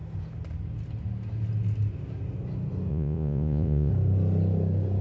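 A motor vehicle engine running and passing, a low hum that swells to its loudest about three and a half to four and a half seconds in and then fades.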